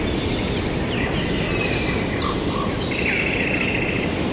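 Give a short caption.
Birds chirping and calling repeatedly, many short downward-gliding notes, over a steady outdoor background hiss and a thin, steady high-pitched tone.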